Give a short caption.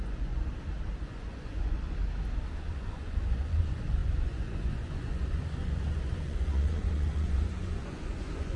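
City street traffic.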